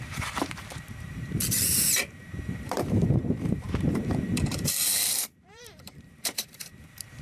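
Wind rumbling on the microphone, with knocks and clicks of cordless tools being handled on a wooden stud frame. Two short, loud high-pitched bursts come about two and five seconds in, and the sound drops away suddenly just after the second.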